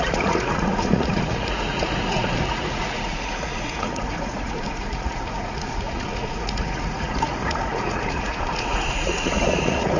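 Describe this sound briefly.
Underwater recording of a scuba diver breathing through a regulator.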